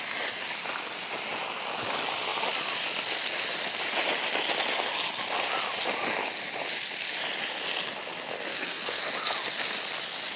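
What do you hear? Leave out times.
Water spraying from a garden hose whose end is pinched by hand into a flat fan.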